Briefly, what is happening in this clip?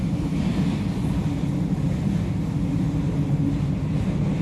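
Passenger train running along the track: a steady low rumble.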